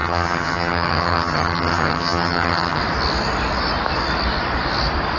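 Insects, most likely crickets, chirring in a steady pulsing high-pitched trill, over a low steady rumble of outdoor background noise.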